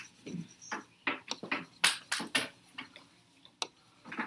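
A stylus scribbling back and forth on an interactive touchscreen, a run of quick, irregular scratches and taps as a circle is coloured in.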